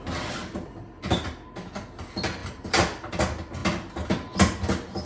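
Metal oven rack being pulled out and repositioned inside an oven: an irregular run of clanks and scrapes as the wire rack knocks and slides against the oven's rack guides.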